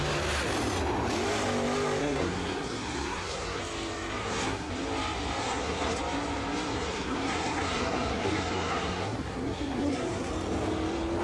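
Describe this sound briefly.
Dirt late model race cars' V8 engines at full throttle circling a clay oval, the engine note sweeping up and down as the cars go through the turns and down the straights.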